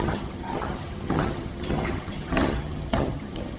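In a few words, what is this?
knocks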